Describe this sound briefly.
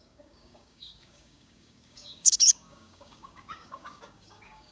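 Sogon sunbird calling.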